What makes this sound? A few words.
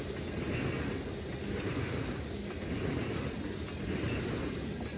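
freight train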